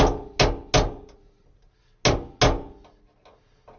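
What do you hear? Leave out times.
Hammer striking a steel center punch set on a stubborn pop rivet in the inner sheet-steel panel of an Astro van's sliding door, each blow a sharp metallic clang that rings briefly. There are about nine blows.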